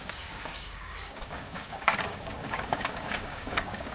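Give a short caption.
Goats feeding at a wooden trough: leafy fodder rustling, with irregular knocks and clicks.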